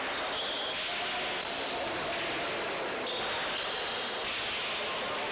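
Pelota ball smacking against the frontón wall and floor during a rally, sharp cracks echoing in the covered court.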